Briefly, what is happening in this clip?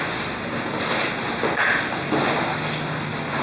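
The nylon carry backpack of a compact travel stroller being unzipped and opened in a series of short scrapes, with the fabric rustling and the folded stroller's frame knocking as it is lifted out.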